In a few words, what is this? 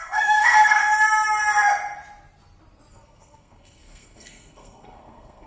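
rooster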